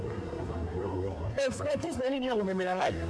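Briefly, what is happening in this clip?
A man talking, over a steady low engine rumble from a vehicle in the background.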